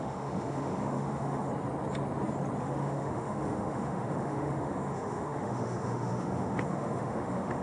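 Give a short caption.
Steady outdoor background rumble of distant road traffic.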